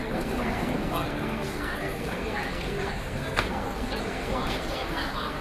Nanjin Road, Shanghai - in the Apple Store
in the Apple Store, Binaural recording, Zoom H6+ Soundman OKM II
Shanghai, China, November 2013